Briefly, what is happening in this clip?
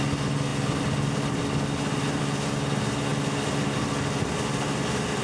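Tow boat's engine running steadily at towing speed, heard from aboard, over the rush of water from the wake.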